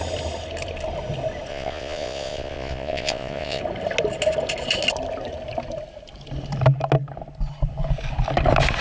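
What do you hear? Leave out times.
Muffled underwater sound heard through a GoPro's waterproof housing: a low rumble with a steady hum and scattered bubbly crackles.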